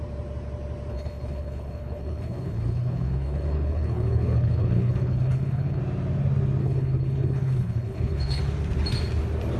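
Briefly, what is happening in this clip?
Inside the cabin of a 2019 New Flyer XD35 bus under way: its Cummins L9 diesel engine and Allison B400R automatic transmission run with a steady rumble.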